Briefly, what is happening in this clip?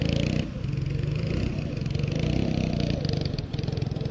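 Go-kart's Predator 212 single-cylinder engine, fitted with a stage one kit, running hard at full throttle on a lap.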